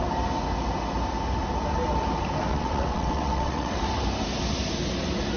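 JNR 117 series electric train standing at the platform, running with a steady low rumble. A steady high tone fades out about four seconds in, and a hiss swells up soon after.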